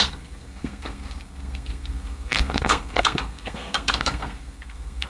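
Scattered clicks and knocks of hands and a screwdriver working at the screws of a metal desktop computer case, the loudest knock about two seconds in, followed by a quick run of smaller clicks.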